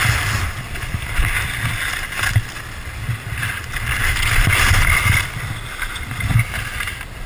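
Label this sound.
skis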